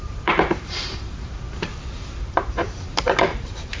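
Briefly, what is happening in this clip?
Hand tools clicking and knocking against the steel swivel-tilt mechanism of a chair as its mounting screws are snugged with a hand screwdriver: a handful of short separate clicks.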